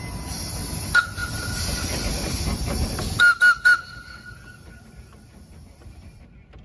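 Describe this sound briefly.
Cockerill steam tram locomotive running along tram rails with a low rumble while its bell rings in a quick series of strokes.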